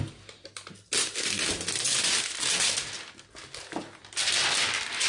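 Clear plastic wrapping crinkling loudly as a laptop is pulled out of its plastic sleeve, in two long rustling stretches: from about a second in to about three seconds, and again from about four and a half seconds.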